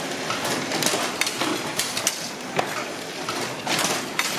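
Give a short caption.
Old paper-tube rolling machine running, a dense, uneven clatter of metal clicks and knocks from its linkages and rollers as it winds kraft paper into tubes for firework casings.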